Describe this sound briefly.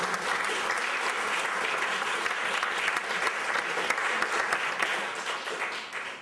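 Audience applauding.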